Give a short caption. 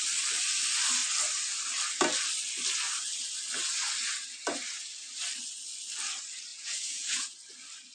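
Bitter gourd and chana dal sizzling in a wok while a spatula stirs and scrapes it, with small clicks of the spatula against the pan.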